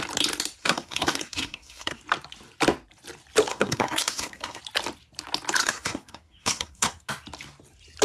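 Hands squeezing, stretching and poking a soft slime, making a rapid, irregular string of sticky clicks, crackles and pops.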